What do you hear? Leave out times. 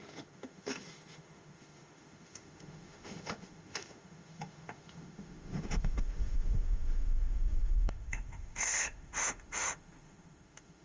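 Hand ratchet on a long extension and socket, clicking in short bursts as bolts and nuts on the engine's intake are run down snug.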